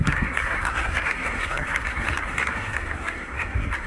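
Audience applauding steadily: many hands clapping at once.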